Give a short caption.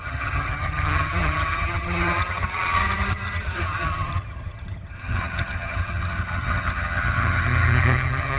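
Racing kart engine at full race pace, heard from on board.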